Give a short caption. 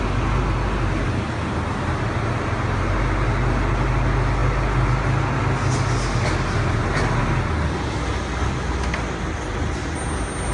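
Low rumble of heavy machinery running, swelling and easing several times, with a few sharp knocks and clanks.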